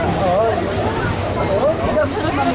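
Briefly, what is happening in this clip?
Indistinct chatter of several passengers talking at once, over a steady low hum and the wash of sea water against the hull.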